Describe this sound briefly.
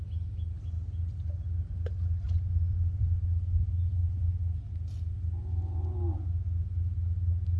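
A steady low rumble throughout.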